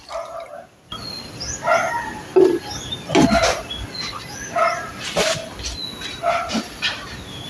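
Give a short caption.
A spatula stirring chicken in broth in a wok, with liquid sloshing and dripping.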